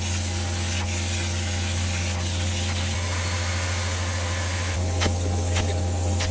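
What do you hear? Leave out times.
Upholstery extractor running: a steady low motor hum with a hiss of spray and suction as the wand is worked over a cloth car seat. The sound shifts in tone several times as the wand moves over the fabric.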